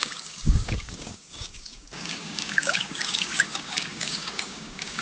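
Water trickling and dripping, with small splashes and one dull knock about half a second in.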